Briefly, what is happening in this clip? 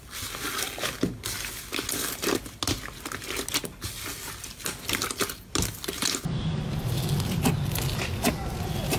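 Slime being pressed and squeezed by hand. First, clear blue slime packed with small beads gives dense, loud crackling and squelching.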